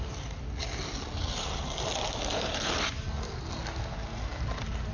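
Protective backing paper being peeled off a carbon polyweave splitter panel: a rustling, tearing noise that starts about a second in, grows louder, and stops suddenly about three seconds in.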